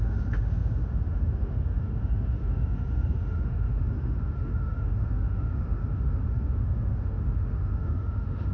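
Cabin running noise of a Hokuriku Shinkansen train at speed, heard from inside the Gran Class car: a steady low rumble with a faint steady whine above it.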